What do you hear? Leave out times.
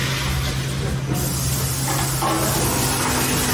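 Vibratory bowl feeders of a plastic tap assembly machine running, with a steady low hum and plastic parts rattling in the bowls and along the tracks.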